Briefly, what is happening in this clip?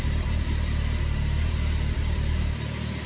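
A vehicle engine running steadily and loudly.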